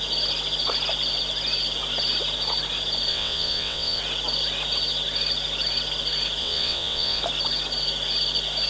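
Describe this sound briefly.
Night chorus of crickets and other insects: a steady high trill.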